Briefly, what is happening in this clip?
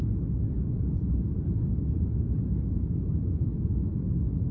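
Steady low rumble of an Airbus A330 airliner, even throughout with no rise or fall.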